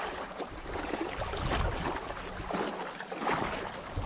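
Wind buffeting the microphone, with small waves lapping at a shallow rocky shoreline.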